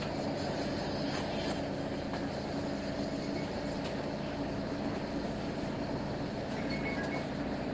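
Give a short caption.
Mercedes-Benz Citaro G C2 articulated bus's engine idling steadily at a stop, a constant hum of a few fixed tones.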